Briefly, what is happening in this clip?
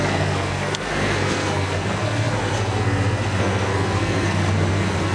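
Off-road 4x4's engine running steadily as it crawls along a rough trail, heard from inside the vehicle.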